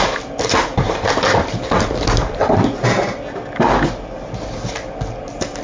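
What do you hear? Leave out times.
Paper and foil rustling and crinkling as a trading-card hobby box is opened and its foil packs are handled.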